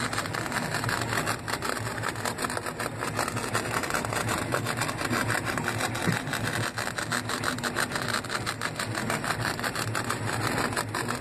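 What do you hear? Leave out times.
Stepper motors of a CoreXY sand-drawing CNC machine running steadily as it traces a pattern, a continuous mechanical whirr with a fine, rapid chatter.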